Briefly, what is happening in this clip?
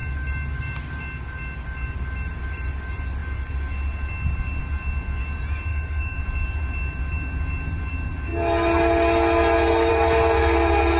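Approaching Norfolk Southern freight train, its low rumble growing louder.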